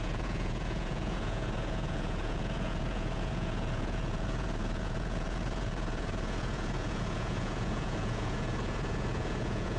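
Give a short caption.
Helicopter in flight, heard from inside the cabin.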